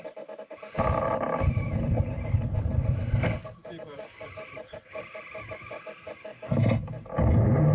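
Electric motor and gearbox of a radio-controlled scale crawler whining and growling under throttle on a snowy trail, loud for a couple of seconds about half a second in, easing off, then coming back near the end with the pitch rising and falling.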